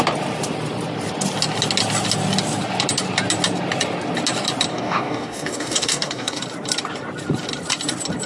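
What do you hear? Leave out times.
Quick, scattered clicks and light rattles over a faint low hum.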